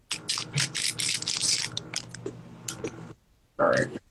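Scissors cutting open the foil wrapper of a Pokémon booster pack. For about three seconds there is a quick run of snips and crinkles, which then stops.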